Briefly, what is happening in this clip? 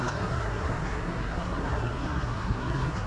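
Steady city street traffic: a continuous rumble of passing vehicles with no single standout event.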